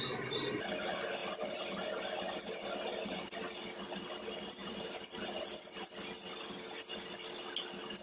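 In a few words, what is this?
bird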